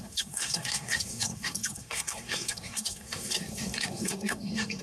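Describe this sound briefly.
A man chewing a mouthful of food with his mouth closed: irregular wet clicks and smacks of the mouth throughout.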